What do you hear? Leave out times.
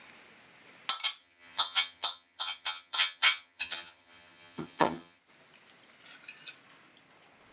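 Cutlery clinking and scraping on china plates at a meal.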